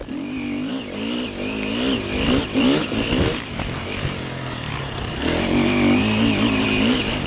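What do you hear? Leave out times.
Dirt bike engine revving up and down as it is ridden hard off-road, the throttle opening and closing over and over.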